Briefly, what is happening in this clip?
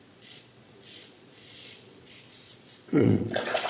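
Double-edge safety razor (Goodfellas Syntesi with a Kai blade) scraping through lather and beard stubble in a series of short, faint rasps, one stroke after another.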